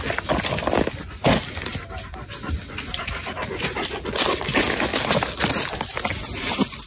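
A dog panting, with scattered crunching and rustling sounds.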